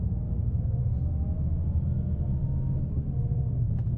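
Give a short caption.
Bus engine and road rumble: a steady low drone.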